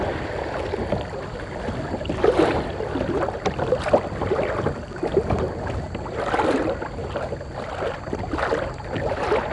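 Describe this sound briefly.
River water rushing around a kayak as it runs a narrow, fast stretch of current.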